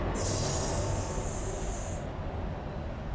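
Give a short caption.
A train running past on steel rails.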